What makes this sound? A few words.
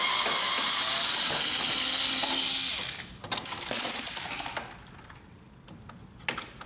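electric screwdriver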